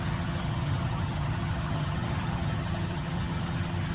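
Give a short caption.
1977 Ford Bronco's 302 V8 idling steadily just after a cold start.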